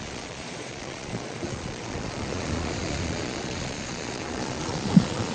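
Wind on the microphone over surf washing on a rocky shore, a steady rushing noise. A single brief low bump about four and a half seconds in is the loudest sound.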